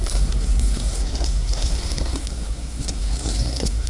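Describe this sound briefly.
Fingertips rubbing and pressing on the silicone ear of a binaural microphone, heard right at the ear canal as a close, scratchy rustling with many small crackles and clicks.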